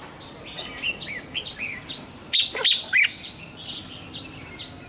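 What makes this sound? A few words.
bulbul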